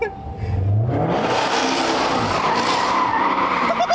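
Dodge Charger Hellcat's supercharged V8 revving up just before a second in, then held high while the rear tyres spin and squeal through a drift, a loud continuous skid.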